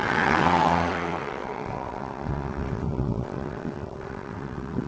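A car driving past close by, its engine and tyre noise swelling and fading within the first second or so, followed by a lower, uneven rumble.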